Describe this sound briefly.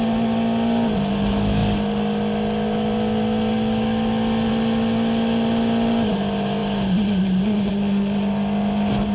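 Formula Renault 2.0 race car's two-litre four-cylinder engine heard onboard at high revs, the pitch stepping down at each upshift.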